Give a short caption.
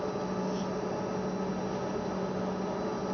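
Cabin noise of a Bombardier CRJ200 regional jet on the ground: the steady drone and hum of its rear-mounted turbofan engines at low power, holding an even pitch without spooling up.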